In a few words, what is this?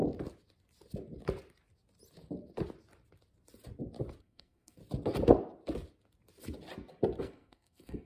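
woman's voice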